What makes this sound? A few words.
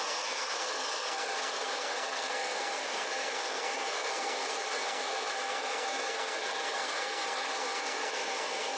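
hair dryer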